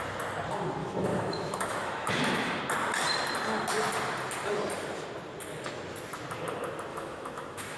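Table tennis rally: a run of sharp, irregular clicks as the ball is struck by the paddles and bounces on the table.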